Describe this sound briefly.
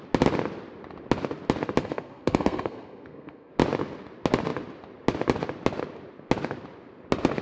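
Professional display fireworks.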